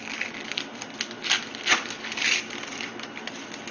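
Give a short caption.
Foil Yu-Gi-Oh booster pack wrapper being torn open and crumpled by hand.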